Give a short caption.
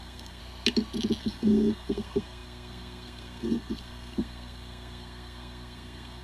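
Hard disk drive with corrupted disk firmware spinning with a steady whine and hum.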